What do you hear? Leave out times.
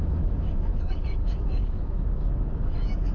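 Steady low rumble of a car's engine and tyres on the road, heard from inside the cabin while driving at cruising speed.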